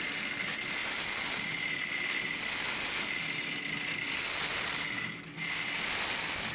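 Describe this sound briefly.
Manual chain block (chain hoist) being worked hand over hand, its chain rattling and its pawl clicking, over the loud, steady drone of running machinery in an engine room.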